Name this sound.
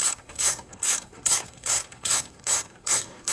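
ratchet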